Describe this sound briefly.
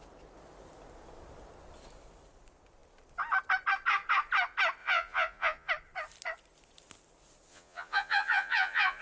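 Turkey calls.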